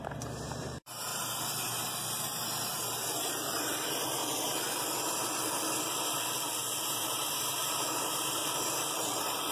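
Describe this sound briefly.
Brazing torch flame hissing steadily while a copper refrigerant line is brazed onto a freezer compressor's stub.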